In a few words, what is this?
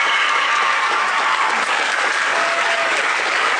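applause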